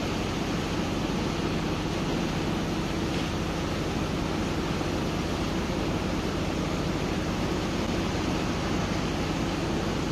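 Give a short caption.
Steady rush of water as a hose jet washes down a sand pile and a suction pipe draws off the sand-water slurry.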